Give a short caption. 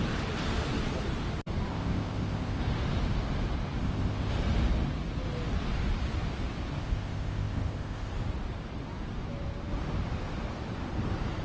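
Pacific surf crashing and surging into a rocky basalt chasm, the noise swelling as each wave breaks and throws up spray, with wind buffeting the microphone.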